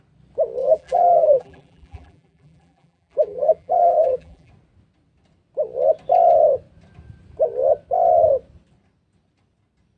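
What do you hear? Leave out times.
Spotted dove (tekukur) cooing.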